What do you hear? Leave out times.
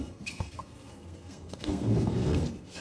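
Raccoons scrabbling and scratching at a hard ledge as they reach for food, with scattered small knocks.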